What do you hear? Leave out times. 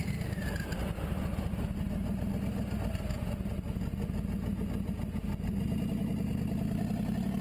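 Exhaust of a 1970 Chevelle's twin-turbo LS V8 under acceleration, the revs climbing and dropping several times. A turbo whistle rises with the revs and falls away as they drop.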